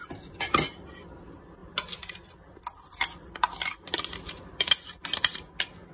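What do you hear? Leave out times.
Metal spoon and knife clinking and scraping against a container and a plastic lid while scraping off hummus paste.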